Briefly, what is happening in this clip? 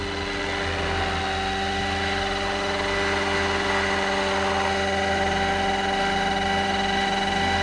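Scale RC helicopter running at a steady rotor speed as it comes in to land. Its main and tail rotors and drive make a constant whine over a hum that holds one pitch and grows gradually louder as it descends onto the pad.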